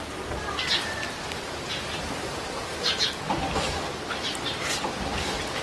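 Small birds chirping now and then, short high calls over a low steady background hum.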